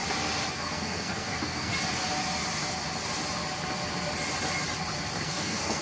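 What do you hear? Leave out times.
Large vertical band saw running steadily.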